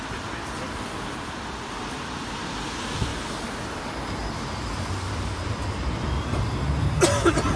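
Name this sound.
traffic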